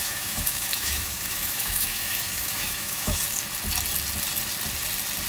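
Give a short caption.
Sliced meat and onions in tomato sauce sizzling in a paper-lined pot while being stirred with chopsticks.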